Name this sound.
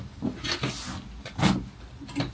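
handling noise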